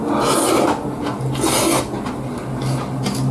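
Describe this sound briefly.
Miso soup being slurped from a bowl.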